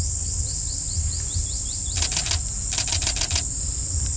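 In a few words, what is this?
insects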